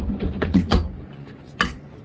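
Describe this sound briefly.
Steel anchor chain clanking and rattling in irregular sharp knocks as it is hauled by hand through the bow windlass.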